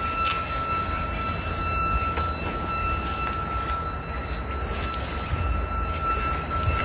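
Turbo-electric prototype vehicle's engine running at a single fixed speed, a steady low drone with a constant high-pitched whine over it.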